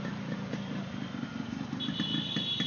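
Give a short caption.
Yamaha RX100's two-stroke single-cylinder engine running and revving at low speed.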